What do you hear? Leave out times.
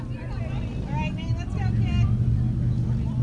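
A few voices calling out in the distance over a steady, heavy low rumble.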